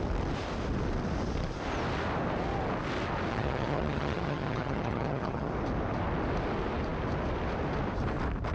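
Loud, steady wind rushing and buffeting over a handheld action camera's microphone during a tandem skydive, right after the parachute opens.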